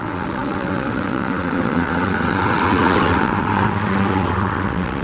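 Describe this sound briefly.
Road traffic passing close by: cars and trucks going past.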